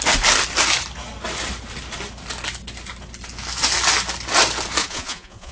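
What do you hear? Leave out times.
Plastic cello wrappers of 2019-20 Panini Prizm basketball card packs crinkling and tearing as they are handled and ripped open. The louder rustling comes in three bursts.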